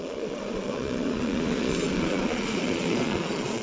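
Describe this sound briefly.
ČD class 754 diesel-electric locomotive passing close by at the head of a passenger train.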